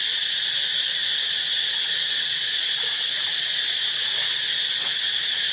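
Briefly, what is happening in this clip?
A steady, high-pitched chorus of insects droning without a break.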